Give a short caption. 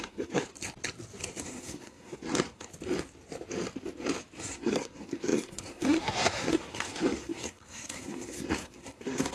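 Crushed ice being chewed close to the microphone: a dense, irregular run of crisp crunches, with a few louder crunching bursts along the way.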